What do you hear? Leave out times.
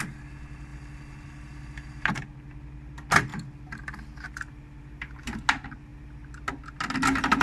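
Front-panel buttons on a Pioneer CT-W205R double cassette deck being pressed: a string of irregular clicks.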